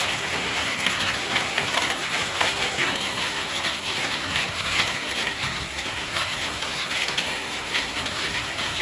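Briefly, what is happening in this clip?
Hail falling with rain, a dense, steady patter of many small hits.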